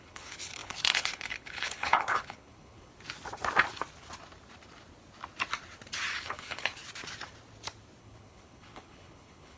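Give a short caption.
Pages of an album photo book being turned by hand, one after another.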